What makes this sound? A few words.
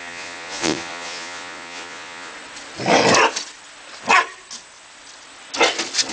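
dog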